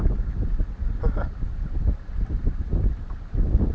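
Wind buffeting an action camera's microphone: a gusty low rumble that rises and falls unevenly.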